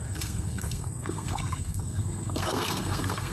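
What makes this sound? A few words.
water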